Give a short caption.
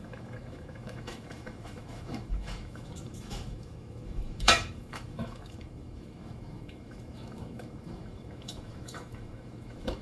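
Kitchen clatter.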